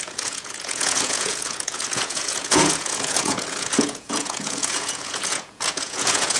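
Clear polythene bag crinkling and rustling as plastic model-kit sprues are handled and slid out of it, with one louder crackle or knock about two and a half seconds in.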